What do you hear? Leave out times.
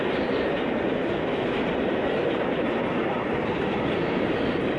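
DB class 294 diesel-hydraulic locomotive passing at the head of a freight train.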